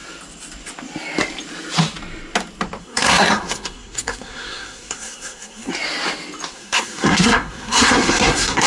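Handling noises from an air fryer being unpacked: faint rubbing and a few small clicks as tape seals are peeled off the plastic housing. About seven seconds in, the drawer is pulled open and plastic wrapping rustles and crinkles continuously.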